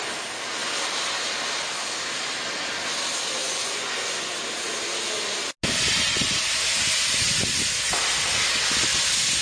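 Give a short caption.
Oxy-acetylene cutting torch hissing steadily as it cuts steel.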